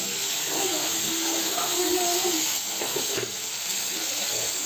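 Sliced potatoes and onions sizzling as they fry in oil in a kadai, a steady hiss, with a metal spatula stirring them. Faint background voices or TV sound run underneath.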